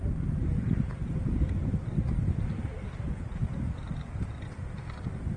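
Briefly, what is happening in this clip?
Uneven low rumble of wind and handling noise on the microphone of a 360 camera being carried.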